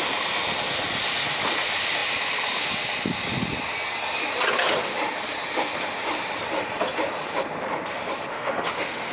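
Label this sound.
steam locomotive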